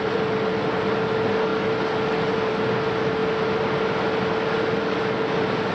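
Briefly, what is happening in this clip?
Motorboat engine running at a steady speed while towing two inflatable tubes, with wind and rushing water.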